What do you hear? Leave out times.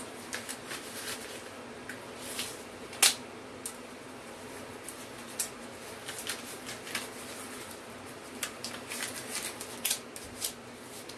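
Disposable gloves being pulled onto the hands.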